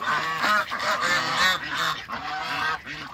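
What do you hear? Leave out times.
A flock of domestic geese honking continuously and overlapping, with ducks quacking among them, while the birds crowd round a metal basin of water and splash their bills in it with short knocks and dabbling.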